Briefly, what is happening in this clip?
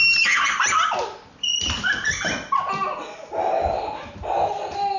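Laughter and a young child's high-pitched squeals and shrieks, in short bursts.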